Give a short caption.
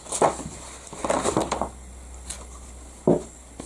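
A stiff inked craft sheet handled on a tabletop: irregular rustles, crinkles and light taps as it is lifted, flexed and laid back down.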